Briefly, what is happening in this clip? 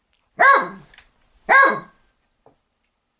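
Long-haired dachshund barking.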